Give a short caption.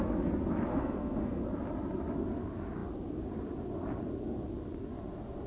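Wind rushing over the microphone with a motorcycle engine running underneath as the bike rides along. The noise gradually eases as the motorcycle slows.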